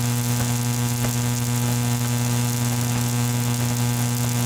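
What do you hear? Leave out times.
Steady electrical hum with a faint hiss. A few faint small clicks come through it, from the screwdriver working screws into the metal drive caddy.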